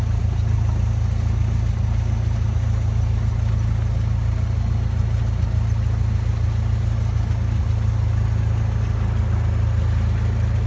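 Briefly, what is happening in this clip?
Cessna 172's piston engine and propeller running steadily at low power while the aircraft taxis, heard from inside the cabin as a constant low drone with no change in pitch.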